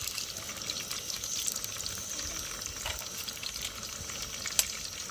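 Eggs sizzling in a pan of hot oil, a steady hiss, with a few sharp taps as a metal spoon cracks an eggshell, the loudest about four and a half seconds in.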